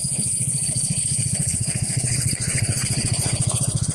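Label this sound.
engine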